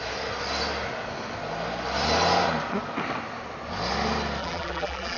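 Pickup truck engine revving as it drives through snow, its pitch climbing twice, with a steady hiss of tyres on the snow.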